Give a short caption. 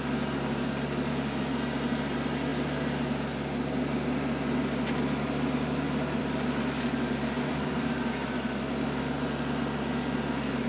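TYM compact tractor's diesel engine running steadily at a constant working speed, with a continuous low hum and no breaks.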